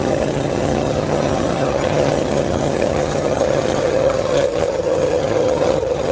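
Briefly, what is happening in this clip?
Mini bike's small engine running steadily while the bike is ridden over a dirt trail, with wind noise over it.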